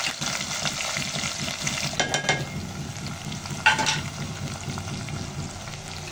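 Garlic, ginger, tomatoes, potato slices and green chillies sizzling in hot oil in a pot. A few sharp clinks sound over the steady sizzle, the loudest about three and a half seconds in.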